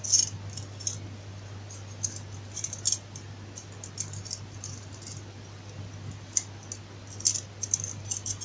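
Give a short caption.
Metal wire puzzle pieces clicking and clinking together as the steel wire handle is worked through its rings by hand: sparse light clicks.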